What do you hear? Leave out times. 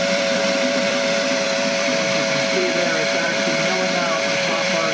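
An LPKF 93s PCB milling machine milling the bottom copper layer of a double-sided circuit board: its spindle runs with a steady whine over the rush of the dust-suction fan. The level stays constant throughout.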